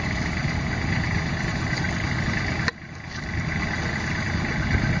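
An engine idling steadily, with a sudden brief dip in level about three seconds in.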